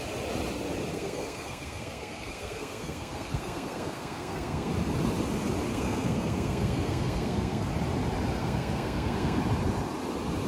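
Rough sea surf breaking and washing over rocks and against a seawall, a steady rush of water that grows louder about halfway through, with wind buffeting the microphone.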